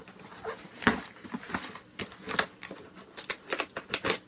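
A knife cutting through packing tape on a cardboard shipping box while the box is handled, heard as a string of short, irregular scrapes and knocks.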